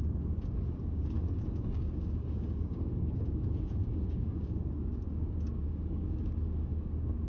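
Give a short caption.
A car travelling at a steady speed: a constant low rumble of engine and road noise that does not change.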